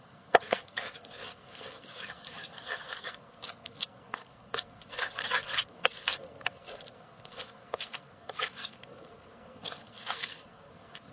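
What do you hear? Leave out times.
Wooden spoon scraping and clicking against a shallow dish as thick sauce is spooned and spread.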